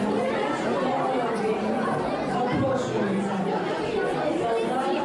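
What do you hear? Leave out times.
Crowd chatter in a large hall: many overlapping voices of children and adults talking at once, with no single voice standing out.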